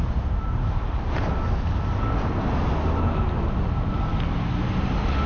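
Wind rumbling steadily over the microphone while moving along a street, with road traffic noise underneath and a short sharp click about a second in.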